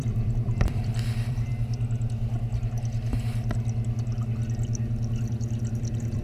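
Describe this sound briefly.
Reef aquarium equipment running: a steady low pump hum with water flowing and trickling. Three sharp knocks stand out, spread through it.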